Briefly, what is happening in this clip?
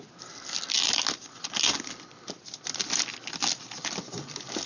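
Laptop packaging crinkling and rustling as it is handled.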